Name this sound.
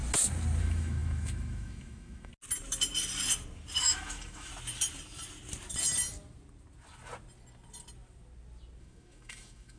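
metal clinking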